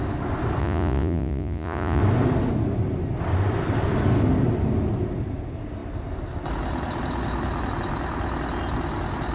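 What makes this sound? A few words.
truck engine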